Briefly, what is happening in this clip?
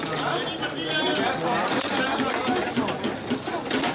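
Overlapping crowd voices around a foosball game in play, with sharp clacks from the wooden table's plastic players and rods striking the ball.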